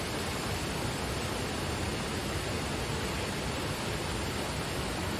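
The Khlong Phlu waterfall's falling water, a steady, even rushing noise.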